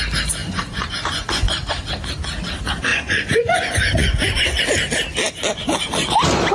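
Laughter, a person snickering and chuckling in quick repeated breaths.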